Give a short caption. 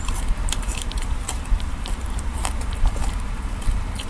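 Close-up eating sounds: chewing, with scattered clicks and scrapes of a spoon against a bowl over a steady low rumble.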